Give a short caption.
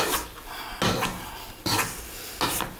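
Hand potato masher working boiled potatoes in a non-stick pot.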